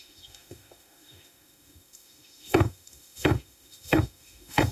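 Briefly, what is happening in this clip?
Kitchen knife slicing bananas on a thick wooden log board.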